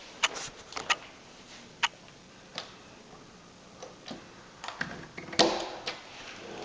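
Handling noise from a handheld camera held close to a window: about nine irregular, sharp clicks and taps, the loudest a little past halfway.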